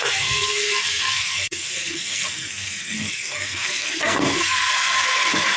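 Sliced onion and chopped garlic sizzling in hot refined vegetable oil in a frying pan. From about three and a half seconds in, a wooden spatula stirs and scrapes them around the pan.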